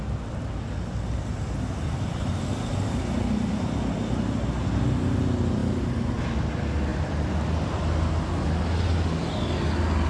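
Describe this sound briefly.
Road traffic heard from a moving bicycle.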